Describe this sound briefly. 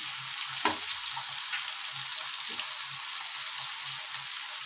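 Masala-coated fish pieces sizzling in hot oil on an iron tawa, a steady hiss.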